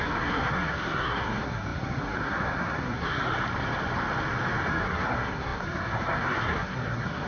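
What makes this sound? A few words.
waves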